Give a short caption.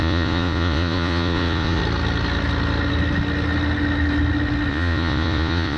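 The diesel engine of a 1979 Allis-Chalmers 715B backhoe runs at a steady, high engine speed while the loader bucket pushes snow.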